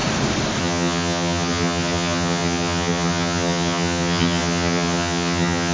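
A steady, even rushing noise that does not change, with no distinct events in it.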